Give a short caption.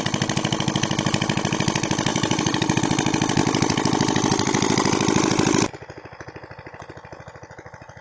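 Small engine-driven water pump running with a fast, even beat as it pumps water out of the pond through its hose.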